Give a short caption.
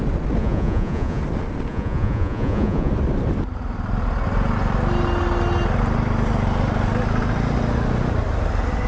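Bajaj Pulsar NS200's single-cylinder engine heard from the rider's seat, first with wind rush at speed.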